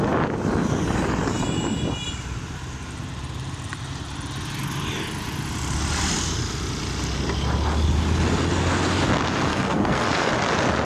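Wind rushing over the microphone on a moving motorcycle, with road and traffic noise. A low engine drone swells in the second half as a truck passes close alongside.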